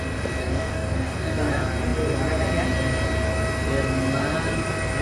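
Steady low rumble with a thin, even high whine from a jet airliner's turbine running, with faint voices in the background.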